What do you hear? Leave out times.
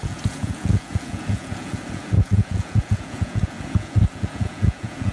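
Irregular low thumps and rumbling buffets on the microphone, like wind or handling noise.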